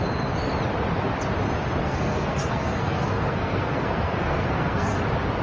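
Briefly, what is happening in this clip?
Steady rushing of a distant waterfall, Senpiro Falls.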